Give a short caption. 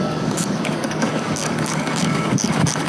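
Allen wrench working the bolts of a disc brake bracket on an ATV front steering knuckle: faint metal clicks and clinks of the tool on the bolts.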